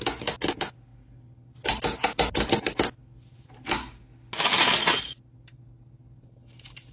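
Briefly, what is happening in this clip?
Handling of a metal turbofan jet-engine model kit.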